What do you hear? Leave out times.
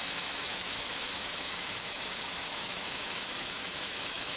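Flowing-water ultrasonic cleaning rig running, with water streaming into a steel cup in an ultrasonic tank. It makes a steady, high-pitched hiss and whine that stays constant throughout.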